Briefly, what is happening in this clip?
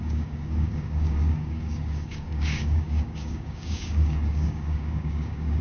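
A steady low rumble throughout, with a few soft crackles of french fries being mashed under socked feet on a tile floor.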